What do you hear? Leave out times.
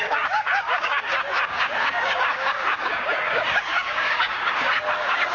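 A congregation laughing, many voices at once in a dense, continuous mix of chuckles and high laughing.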